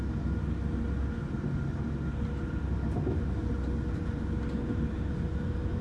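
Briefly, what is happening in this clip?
Iarnród Éireann 201 class diesel locomotive with its EMD 12-710 two-stroke engine under way, heard from on board the train it hauls.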